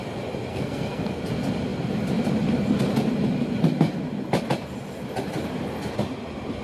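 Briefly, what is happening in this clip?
A metre-gauge Rhaetian Railway train heard from its open observation car: a steady rumble of the wheels rolling on the track.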